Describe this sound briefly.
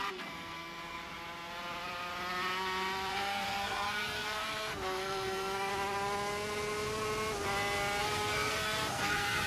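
Yamaha TZ250 two-stroke racing engine at full throttle, heard from a camera on the bike. Its pitch climbs steadily and drops sharply at each of several quick upshifts, over a constant rush of wind.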